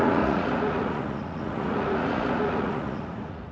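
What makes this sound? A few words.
bus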